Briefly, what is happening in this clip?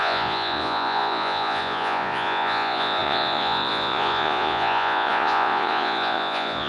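Boxing crowd in a hall shouting and cheering, many voices overlapping in a steady din.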